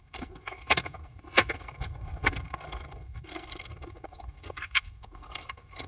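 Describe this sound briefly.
Scattered plastic clicks, taps and knocks, with faint rustling between them, as the iBook G3 Clamshell's case parts and display bezel are handled and fitted back together.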